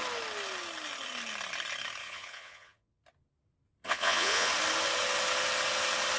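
700-watt electric grinder switched off and winding down: its whine falls steadily in pitch and fades over about two seconds. After a second of silence it is switched on again, spins up within half a second and runs steadily at full speed.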